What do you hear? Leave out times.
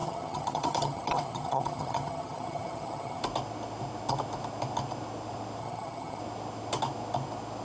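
Computer keyboard keys clicking in quick irregular runs as a paragraph is typed, broken by a few short pauses.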